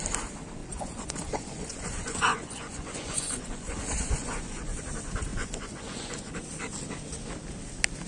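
Long-haired German shepherds panting faintly during play, in short irregular breaths.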